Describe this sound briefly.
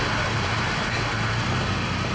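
Street traffic noise.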